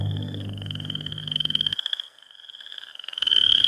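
A chorus of high, rapidly pulsing frog-like trills over a low sustained hum. The hum stops about two seconds in, there is a short silent gap, and the trilling comes back louder.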